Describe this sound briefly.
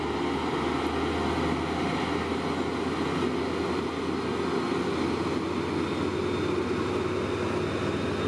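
Diesel engines of loaded heavy trucks, a UD Quester among them, running steadily under load as they pull up a climb, with tyre and traffic noise from vehicles passing close by.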